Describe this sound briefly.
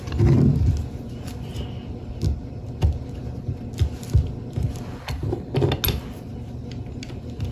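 Small clicks, taps and scraping from a miniature tube cutter and bench vise being handled while a thin tube is cut.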